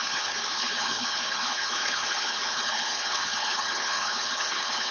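Electric stand mixer running steadily, its beater turning through runny crepe batter in a stainless steel bowl: an even motor whirr with a faint low hum.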